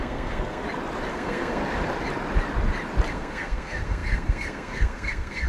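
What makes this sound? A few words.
fishing reel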